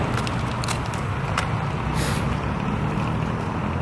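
Steady low outdoor background rumble with a few faint ticks scattered through it.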